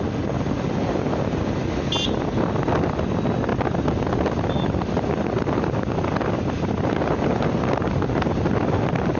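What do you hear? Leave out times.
Wind buffeting the microphone over the steady rumble of a vehicle moving along the road.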